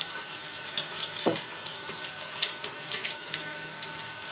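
A small whisk stirring an oil-and-vinegar dressing in a glass mixing bowl: faint scattered clicks and light taps, with one soft knock about one and a half seconds in.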